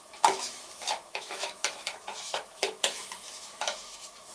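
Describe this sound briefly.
A spoon scraping crème fraîche out of a plastic tub into a stew kettle, with irregular light clicks and scrapes of spoon against tub.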